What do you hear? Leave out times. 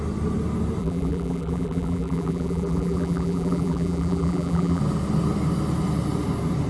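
Ford 6.4 L Power Stroke V8 diesel idling steadily with its newly installed turbo, a faint high whine sitting above the engine's rumble.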